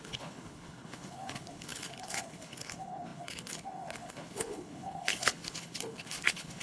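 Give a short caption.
Light handling sounds: scattered clicks and taps with crinkling of paper cupcake liners, as a small plastic mould and a stick press shapes into soft dalgona candy on a plate.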